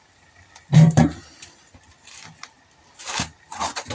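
Handling noise: one loud thump about a second in, then a few short scrapes and rustles as a sharpening file and sickle are picked up and handled.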